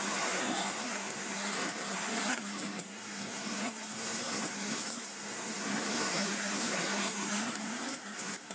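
Loud, steady hiss with a low electrical hum from the recording's microphone and computer. Scattered light clicks of a computer keyboard come through as code is typed into the editor.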